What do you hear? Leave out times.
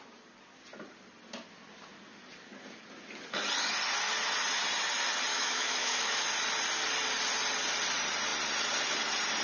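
Circular saw (Uchiha UC 255, 900 W, fitted with a 60-tooth Bosch 7¼-inch blade) ripping lengthwise through a thick wooden beam.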